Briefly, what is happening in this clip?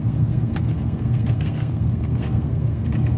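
Hand screwdriver turning a screw into the sheet-metal top of a water heater tank, giving a few faint scattered clicks and scrapes over a steady low hum.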